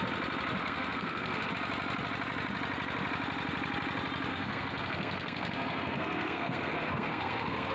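An engine running steadily with a rapid, even rattling beat, loud and unchanging throughout.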